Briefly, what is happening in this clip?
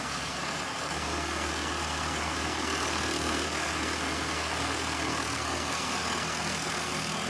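Light aircraft piston engine running steadily nearby.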